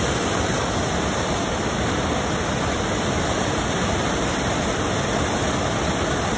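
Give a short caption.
Rushing water: a steady, even rush with no breaks or changes.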